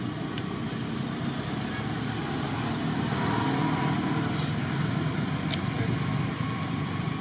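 Steady low rumbling background noise, like distant traffic, with a thin, steady high-pitched whine over it.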